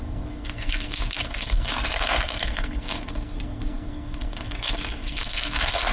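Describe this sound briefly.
Foil wrappers of Bowman baseball card packs crinkling and tearing as the packs are ripped open, in repeated bursts with short pauses between.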